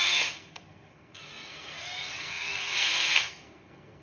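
Makita cordless oil-pulse impact driver running free with no load, triggered in short squeezes. A run ends about half a second in. The motor then spins up again with a rising whine, holds for a moment and stops when the trigger is released.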